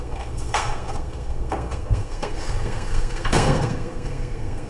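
A few light clicks and knocks, then a refrigerator door shutting with a louder thump about three and a half seconds in.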